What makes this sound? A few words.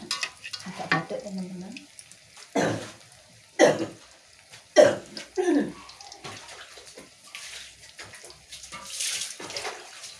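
frying food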